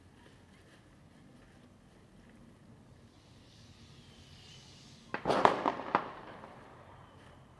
Firecrackers, Small village, Traditional New Year
Zoom H2n MS +XY
9 February 2016, 19:38